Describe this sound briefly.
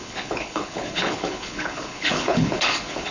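Scattered light clicks and taps of plastic cable connectors and wires being handled and plugged in: a SATA power cable fitted to a solid-state drive and a circuit board.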